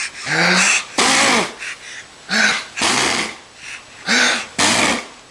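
A man blowing raspberries against a baby's body in playful bursts, about six in a row, some with a low voiced grunt mixed in.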